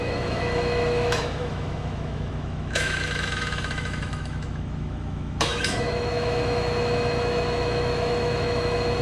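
Replacement electric motor of an air compressor running unloaded with the belt off: a steady hum with a faint whine on top, running nice and quiet as a test that it works after the old motor smoked. The sound shifts abruptly a few times.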